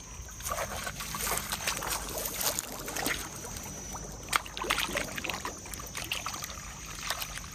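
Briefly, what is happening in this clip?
Water sloshing and splashing in irregular bursts as a plastic basket of mud and small fish is dunked and swished by hand in shallow water, rinsing the mud off the catch.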